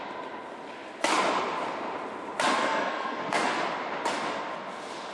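Badminton rackets striking a shuttlecock during a fast doubles rally: four sharp smacks roughly a second apart, each ringing on in the echo of a large hall.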